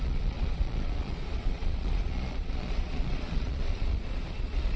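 Steady rumble and rushing noise of an MRT Putrajaya Line train running, heard from inside the passenger car.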